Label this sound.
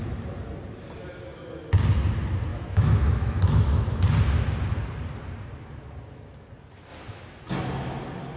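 basketball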